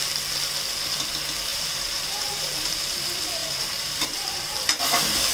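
Sliced onions, green chillies and ginger-garlic paste sizzling in hot oil in an aluminium pressure cooker as they are stirred with a slotted spoon. A steady frying hiss, with a couple of sharp knocks of the spoon against the pot near the end.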